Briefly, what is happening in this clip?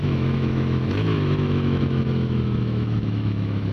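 Moto Guzzi V7's air-cooled V-twin at track speed under onboard wind rush.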